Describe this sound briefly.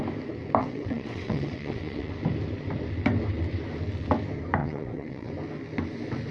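Wooden spoon stirring chunks of sweet potato and vegetables in a nonstick frying pan, knocking against the pan at irregular intervals.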